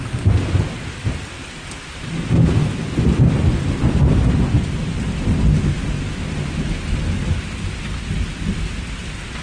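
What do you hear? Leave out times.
Thunderstorm.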